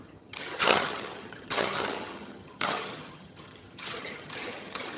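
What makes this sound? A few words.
BB gun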